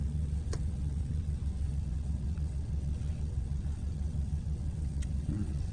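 Semi truck's diesel engine idling, a steady low rumble heard inside the cab, with a light click about half a second in.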